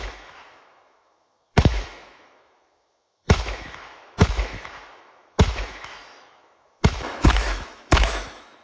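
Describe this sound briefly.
Semi-automatic shots from a Palmetto State Armory AK-V 9mm carbine, fired singly and in quick pairs, each with an echoing tail.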